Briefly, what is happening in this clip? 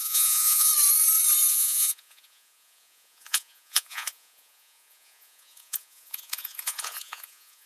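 Electric angle grinder with a cut-off disc cutting metal, a loud grinding hiss over a whining motor.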